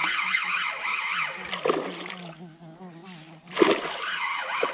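A topwater lure slapping and splashing on the lagoon surface as it is jerked in, with one loud splash about four seconds in. Under it runs a steady, wavering drone of rainforest insects.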